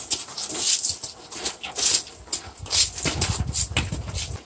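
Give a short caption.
A mule moving about restlessly on gravel beside a horse trailer: irregular scuffs and knocks from its hooves and the handling of the lead rope.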